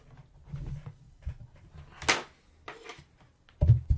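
Handling noise from a camera being moved and adjusted: scattered small knocks and rustles, a brief scrape about two seconds in, and a few heavier low thumps near the end.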